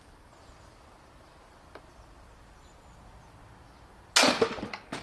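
A crossbow fired once about four seconds in: a sudden loud crack as the string is released, with the broadhead bolt striking a firewood log, followed under a second later by a second, smaller knock.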